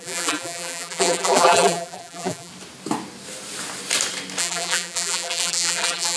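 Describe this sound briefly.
Paper packing rustling in a cardboard box.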